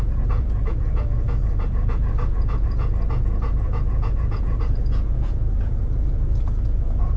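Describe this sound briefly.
A dog panting in a quick, even rhythm inside a car, over the low rumble of the car on the road.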